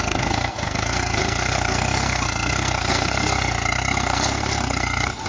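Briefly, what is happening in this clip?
Swaraj 735 XT tractor's diesel engine labouring under heavy load as it tries to pull free with its wheels bogged in sand.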